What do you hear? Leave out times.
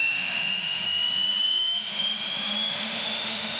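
Homemade small gas turbine engine spooling up.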